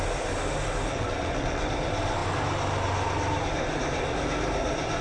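Hero Xpulse 200's single-cylinder engine running steadily as the motorcycle rolls slowly at low speed, with a steady hiss over the low hum.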